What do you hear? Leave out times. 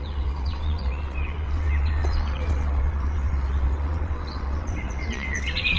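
Outdoor ambience: small birds chirping.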